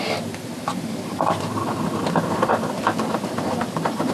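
Small hand screwdriver driving a tiny screw into a plastic speaker housing: faint, irregular clicks and ticks as the tool turns and seats in the screw head.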